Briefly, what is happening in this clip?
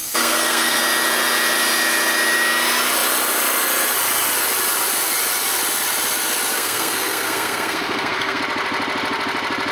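Norwood LumberMate portable bandsaw mill's small gasoline engine running steadily.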